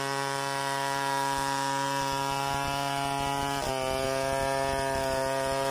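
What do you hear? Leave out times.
Stihl 070 two-stroke chainsaw ripping a Gmelina log lengthwise into boards.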